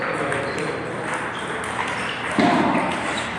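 Table tennis balls clicking off rubber paddles and the tables in quick, uneven succession, with rallies going on at several tables. A louder thud comes about two and a half seconds in.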